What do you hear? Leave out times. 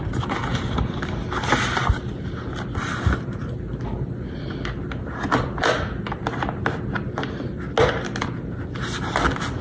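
Hard plastic parts of a paint spinner being handled and fitted together: scattered sharp clicks and knocks with quieter scraping and rubbing in between.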